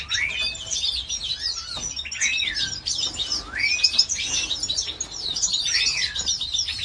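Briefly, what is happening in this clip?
Canaries chirping and twittering continuously.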